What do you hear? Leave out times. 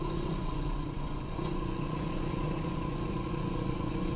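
Sport quad (ATV) engine running at a steady trail pace, heard from the rider's seat, with brief dips in pitch a few times as the throttle eases and opens again.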